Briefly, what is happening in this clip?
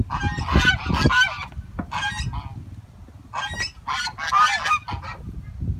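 Domestic geese honking in several bouts of quick repeated calls, with short pauses between the bouts.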